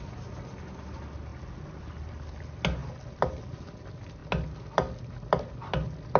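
Cherry-tomato sauce sizzling in a wok, then, from about two and a half seconds in, a wooden spoon stirring it and knocking against the pan about twice a second.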